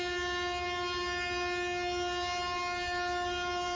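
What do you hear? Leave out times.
One long, unbroken horn blast held at a steady pitch, over a low rumble. It is sounded in mourning for the earthquake victims.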